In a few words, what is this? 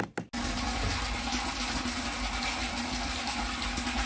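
hammer; water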